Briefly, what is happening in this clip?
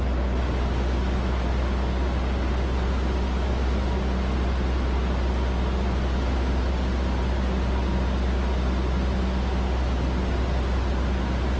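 Cockpit noise of a high-wing single-engine light aircraft in flight.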